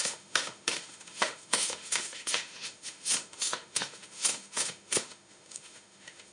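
A deck of cards being shuffled in the hands: a quick run of sharp card clicks, about three a second, that thins out about five seconds in.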